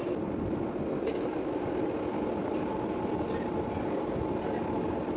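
Heavy-duty metal lathe running steadily while a boring bar cuts inside the centre hole of a large gear blank under flowing coolant: a continuous machine drone with a faint steady tone over it.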